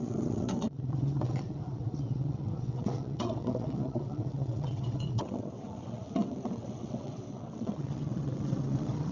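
A steel ladle scooping and pouring pomegranate juice, with occasional sharp clinks against the steel pots. Behind it is steady street-market noise with a low motor-like hum and voices.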